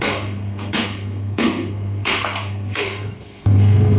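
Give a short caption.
Wet cotton clothes beaten with a wooden washing paddle (thapa) on a floor.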